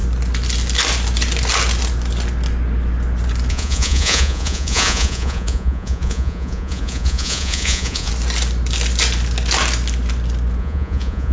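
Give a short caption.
Plastic wrap and foil trading-card pack wrappers crinkling and tearing as Bowman University Chrome packs are ripped open, in many short sharp crackles over a steady low hum.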